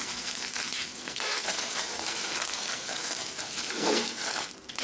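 Plastic bubble wrap crinkling and crackling as it is handled and pulled off a lens cap: a dense run of small crackles that thins out near the end.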